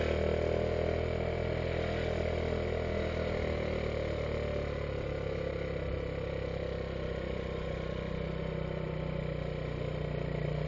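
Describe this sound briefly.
Motor scooter's engine running while riding, its pitch wavering with the throttle.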